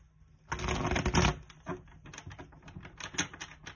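A deck of oracle cards being shuffled by hand: a dense rush of cards about a second in, then a run of quick, irregular card clicks and snaps.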